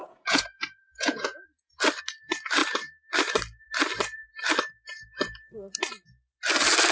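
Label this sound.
airsoft rifle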